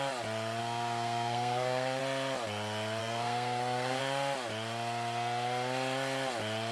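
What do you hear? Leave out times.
Large STIHL two-stroke chainsaw cutting through a palm trunk at full throttle.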